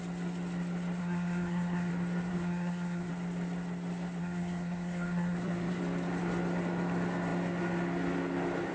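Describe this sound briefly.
Electric grain-cleaning and flour-milling machinery running steadily, with a loud, even motor hum and a few steady higher tones over it.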